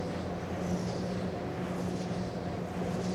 Moult-Chicheboville, France - Windmill
Windmill with strong wind, Zoom H6 and Rode NTG4
Normandie, France métropolitaine, France, 28 November, 17:03